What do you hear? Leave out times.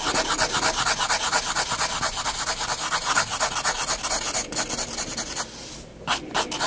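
9B graphite pencil shading on sketchbook paper: rapid back-and-forth scratchy strokes.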